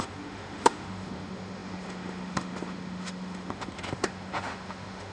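Tennis rally: rackets striking the ball and the ball bouncing, the loudest and sharpest hit about a second in, with fainter hits and bounces every second or so after. A steady low hum runs underneath and fades about halfway through.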